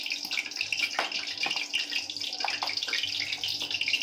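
Steady hiss in the kitchen, with a few short light clicks of a spoon against a plastic spice box as powdered spice is scooped out.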